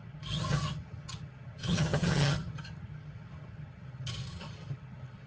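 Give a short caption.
Cordless drill-driver whirring in several short bursts, driving screws into laminated chipboard furniture panels. Between the bursts come knocks and clatter of the panels being handled.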